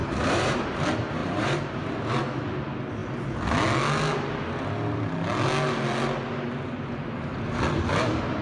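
A vehicle engine revving, its pitch rising and falling repeatedly, with irregular bursts of noise over it.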